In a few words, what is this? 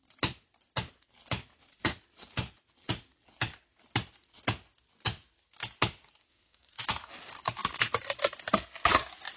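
chopping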